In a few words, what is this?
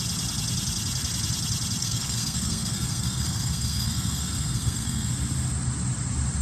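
traffic and insects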